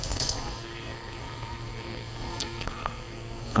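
A few scattered keystrokes on a computer keyboard, faint over a steady hiss.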